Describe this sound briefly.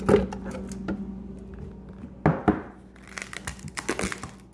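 A plastic food container holding a frozen block of ice is handled. It gives a few separate knocks and short bursts of crackling and crinkling from the plastic and ice, over a steady low hum.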